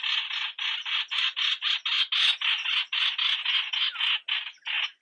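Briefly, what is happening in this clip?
Yellow-vented bulbuls calling.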